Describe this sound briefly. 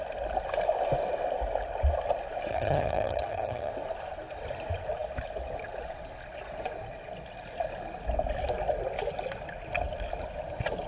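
Muffled underwater pool sound heard through a GoPro Hero3+'s waterproof housing.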